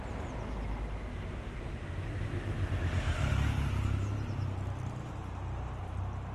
Eifelwall, Köln - multiple sonic traffic pattern
the sonic pattern of traffic at this place is quite interesting: trains of all kind on different levels, cars, bikes, pedestrians. the architecture shapes the sound in a very dynamic way. traffic noise appears and fades quickly, quiet moments in between.
(SD702, Audio Technica BP4025)